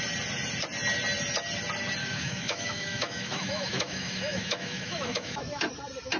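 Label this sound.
tapping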